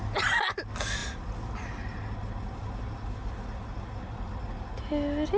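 Low steady background rumble of a car waiting at a drive-thru window. There is a brief loud voice burst about half a second in and a short pitched vocal sound near the end.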